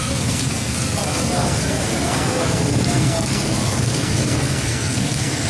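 Steady rain falling, with the low, even rumble of a passenger train rolling past on the track.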